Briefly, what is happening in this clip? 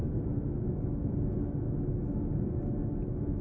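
Steady low rumble of a vehicle driving on a paved road, engine and tyre noise, easing slightly in loudness over the stretch.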